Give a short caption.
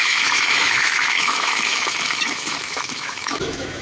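Light clinks of a ladle working in a pan of frying chicken.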